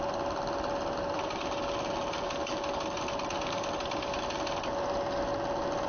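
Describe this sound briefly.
16mm film projector running: a steady mechanical clatter from its motor and film-advance mechanism over a constant hum.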